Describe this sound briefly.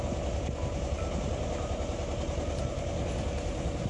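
Engine of a wooden motor boat running steadily under way, a low rumble with a steady hum above it.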